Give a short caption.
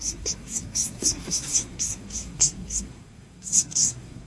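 Marker pen squeaking faintly on a whiteboard in short, irregular strokes as letters are written by hand.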